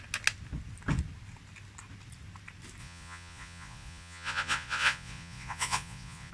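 Cat eating dry kibble: crisp crunches in several short bursts with pauses between.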